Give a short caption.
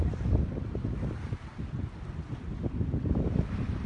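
Wind buffeting the microphone in gusts over the wash of water along the hull of a sailing schooner under way.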